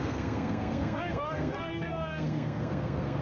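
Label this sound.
race car engine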